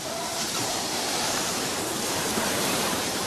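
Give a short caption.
Steady rushing noise of sea wind and breaking surf on a beach, swelling a little now and then.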